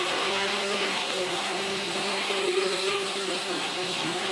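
Four Turnigy 2215L 900kV brushless motors and propellers of an SK450 dead-cat quadcopter in a hover: a steady buzzing whine made of several tones, the pitch wavering slightly as the motor speeds adjust.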